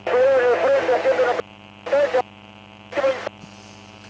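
A man's voice in three short bursts on a radio broadcast feed, with a steady low electrical hum under it.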